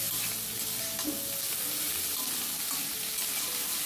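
Sliced vegetables sizzling in hot oil in a metal kadai as a metal spatula stirs and tosses them, with repeated sharp clicks and scrapes of the spatula against the pan about every half second.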